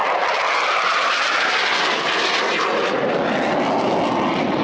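F-16 fighter jet passing low overhead: a loud, steady jet roar that slides down in pitch as the jet goes by.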